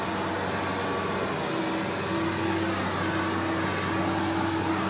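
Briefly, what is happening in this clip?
Solo backpack mist blower's small two-stroke engine running at high speed, blowing insecticide fog from its wand: a steady engine drone that jumps abruptly in pitch and level a few times.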